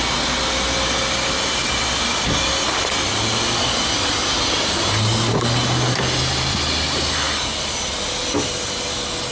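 A few sharp knocks and clicks as a car's driver door is handled and opened, over a steady low hum.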